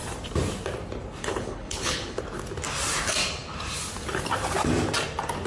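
A paperboard box being handled and its end flap pried open by hand: scraping and rubbing of cardboard with scattered light clicks and a few knocks, the loudest about four and a half seconds in.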